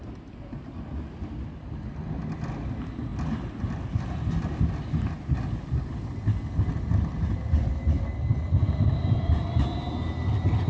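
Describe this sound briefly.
Bozankaya low-floor electric tram approaching and passing close by.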